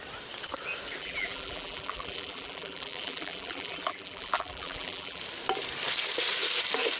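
Shallots, garlic, green chillies and spice powders frying in oil in a clay pot, a steady sizzle with a few sharp clicks in the middle. The sizzling grows louder about five and a half seconds in as the masala is stirred with a wooden spatula.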